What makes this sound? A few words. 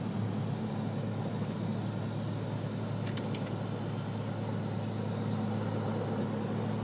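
jet engine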